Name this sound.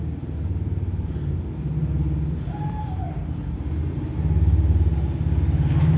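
rumble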